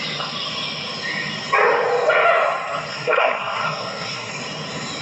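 Philippine brown deer calls played through an exhibit loudspeaker: two loud calls about a second and a half apart, the first one longer.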